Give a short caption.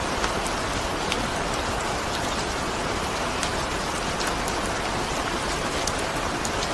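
Steady rain falling: an even hiss dotted with many small drop ticks, with no let-up.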